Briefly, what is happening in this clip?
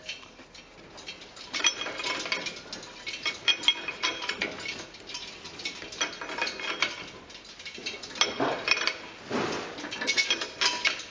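A 21 mm socket wrench is spun around a 7 mm hex key to run the top nut off a Volkswagen Tiguan front strut's piston rod.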